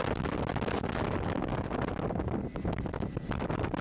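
Gale wind of about 45 knots blowing across the microphone on a sailing yacht's deck: a loud, continuous rumble of wind noise.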